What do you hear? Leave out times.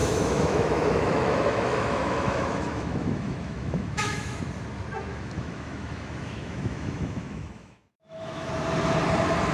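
Intercity coach buses' diesel engines and exhausts running loud as the buses pull away, with road traffic, in four short takes split by abrupt cuts. The first take is a Mercedes-Benz OH 1626 coach. A held tone rides over the engine noise in places.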